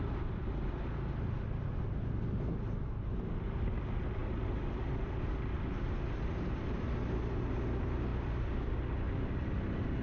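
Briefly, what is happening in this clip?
Honda Super Cub C125's air-cooled single-cylinder four-stroke engine running steadily at road speed, mixed with wind and road noise on the bike-mounted camera.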